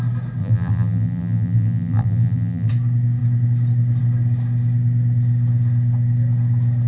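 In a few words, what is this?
machine hum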